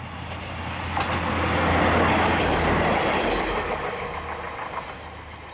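Kanto Railway KiHa 532 diesel railcar passing: the engine and the rumble of its wheels on the rails grow louder to a peak about one and a half seconds in, then fade. A train horn starts near the end.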